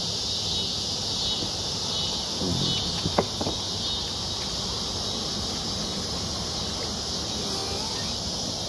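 A steady, high-pitched chorus of insects droning without a break. A few sharp clicks come through around three seconds in.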